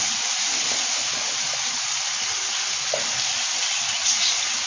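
Steady frying sizzle from a pot of onion and chickpeas as wet, freshly washed zucchini pieces are pushed in on top, with a few faint soft ticks.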